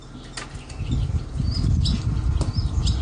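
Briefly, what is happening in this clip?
Outdoor yard ambience.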